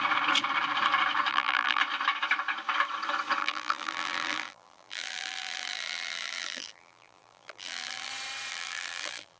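Radio-controlled model Spitfire's retractable landing gear whirring as it is cycled: one long run of about five seconds, then two shorter runs with brief pauses between.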